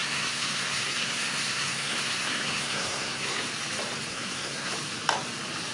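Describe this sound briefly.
Minced pork and chopped vegetables sizzling in a frying pan with a steady hiss. A wooden spatula stirs them.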